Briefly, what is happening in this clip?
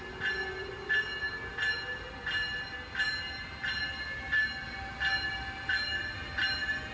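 Passenger train rolling past.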